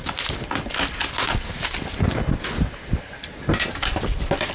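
Cardboard shipping box being handled while its packing tape is pulled open: a string of crackles and rustles with a few dull knocks on the box.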